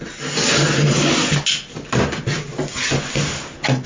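A large cardboard box being opened: packing tape slit with a knife and the flaps pulled apart. The cardboard scrapes and rustles in long stretches, with a few sharp clicks and knocks.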